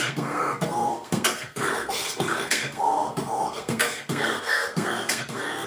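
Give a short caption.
A man beatboxing a drum-kit pattern with his mouth: a fast, steady run of kick, snare and hi-hat sounds with short voiced notes in between, in a freestyle groove.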